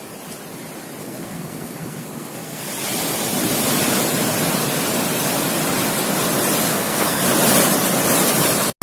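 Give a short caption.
Ocean surf breaking and washing up a beach.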